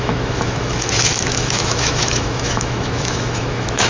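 Tissue paper faintly rustling and crinkling as a cat plays in it, in short bursts of crackles from about a second in, loudest just after that and dying away near three seconds.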